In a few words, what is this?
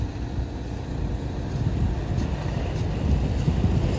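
snowblower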